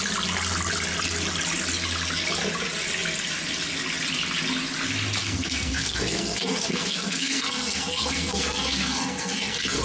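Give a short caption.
Tap water running steadily into a ceramic washbasin.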